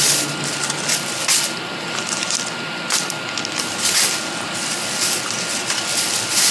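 Packaging being handled off to one side: a few sharp clicks and light rustles over a steady background hiss with a faint high hum.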